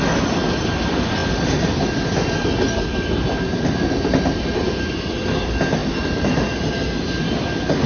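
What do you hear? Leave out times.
Autorack freight cars rolling slowly past on jointed track: a steady rumble of steel wheels on rail, with a thin, steady high-pitched tone running above it.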